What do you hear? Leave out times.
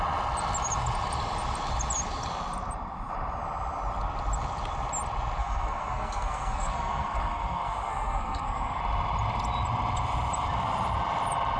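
Radio-controlled model Caterpillar bulldozer's electric motors and gearing whining steadily as it pushes soil with its blade.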